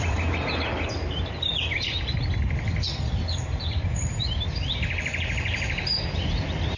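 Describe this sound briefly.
Several small birds chirping and singing in quick, overlapping calls, over a low steady rumble.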